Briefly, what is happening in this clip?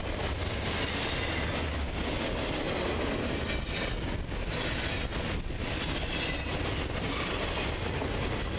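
Double-stack container well cars of a long intermodal freight train rolling past close by: a steady, unbroken noise of steel wheels running on the rails.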